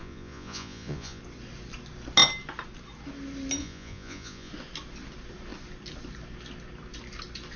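Chopsticks clicking and clinking against ceramic bowls at a meal, with one sharp ringing clink about two seconds in and a smaller ringing one a second later.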